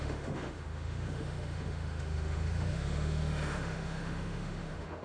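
Jeep engine running at low revs as it crawls slowly over rocks, its note wavering a little up and down.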